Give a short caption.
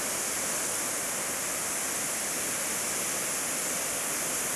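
Small sea waves breaking on a sandy beach: a steady wash of surf.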